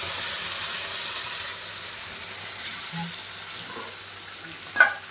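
Ground spinach and tomato paste sizzling as it is poured into a hot pan of frying onions, the sizzle slowly dying down. About five seconds in, a sharp knock.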